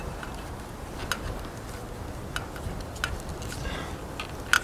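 Black electrical tape being wrapped by hand around wiring, giving scattered small clicks and crackles; the sharpest click comes near the end.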